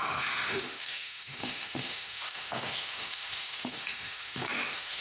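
Shallots and green chillies sizzling in hot oil in a non-stick kadai, stirred with a wooden spatula that scrapes against the pan several times.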